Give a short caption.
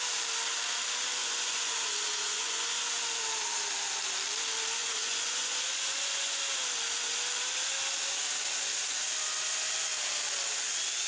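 Electric angle grinder fitted with a chainsaw bar-and-chain attachment, running continuously as its chain cuts through a log. The motor's pitch sags and recovers as the load on the chain changes.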